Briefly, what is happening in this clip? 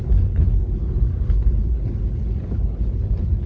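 Car driving along, a steady low rumble of road and engine noise with faint scattered ticks.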